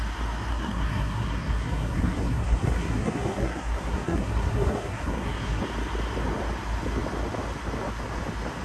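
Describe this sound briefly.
Wind buffeting the microphone aboard a moving river tour boat, a steady heavy low rumble over the run of the boat's engine.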